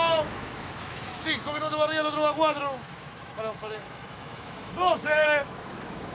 Bus Station Reloj de Flores - Sapo announcing the buses and the time between each one
The Sapo in Chile is the guy who announce the time between two buses of the same line, so they can slow down or speed up to get more passengers. The bus driver give them a tip for their help. You can find sapo at different bus station in the cities of Chile. Here is Andres, a sapo from Reloj de Flores, Viña del Mar. This sounds as been recorded for the project El Placer de Oír, a workshop of sound recording for blind people who choose the sound they wanted to listen to, and present them in a sound installation in the museum Centex.